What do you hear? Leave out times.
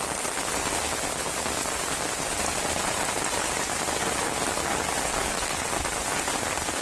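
Heavy rain falling steadily: a dense, even hiss of drops on wet pavement and leafy plants.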